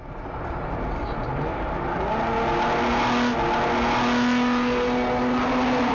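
Car driving at speed, engine and road noise swelling up over about three seconds and then holding loud and steady.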